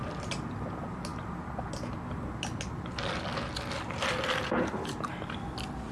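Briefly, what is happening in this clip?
Close-miked eating and drinking sounds: soft chewing and small mouth clicks, and a drink sipped through a straw.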